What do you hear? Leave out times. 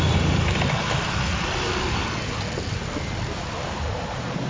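Vehicle driving slowly: a steady low engine and road rumble with some wind noise.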